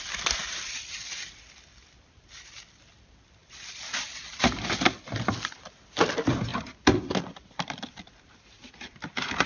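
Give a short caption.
Plastic wrapping crinkling and rustling around circular metal brush-cutter blades as they are handled, with cardboard packaging shuffled and a few sharp taps.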